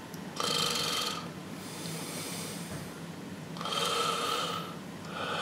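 A man's breathing heard close by: three audible, hissy breaths, about a second in, about four seconds in and a shorter one near the end, over faint room hiss.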